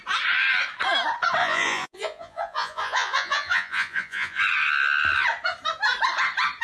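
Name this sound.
laughter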